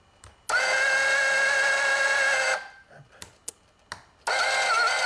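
Small electric motor of a model submarine's bow-plane drive whining steadily for about two seconds, then, after a few clicks, running again with a wavering pitch, moving the bow planes up.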